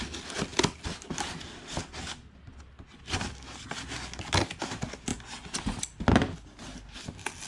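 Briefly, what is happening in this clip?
A cardboard shipping box being cut open with scissors and its flaps torn and pulled apart by hand: irregular cardboard tearing, crinkling and scraping.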